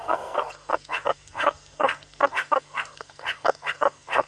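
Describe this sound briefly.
Crickets chirring steadily and high-pitched.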